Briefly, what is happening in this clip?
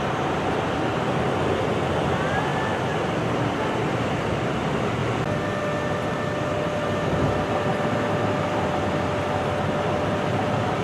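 Steady road noise inside a moving car's cabin: tyres and engine running at highway speed on a snowy road.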